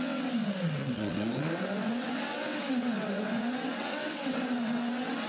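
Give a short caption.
Yamaha motorcycle engine revving hard during a burnout, over the hiss of the spinning rear tire.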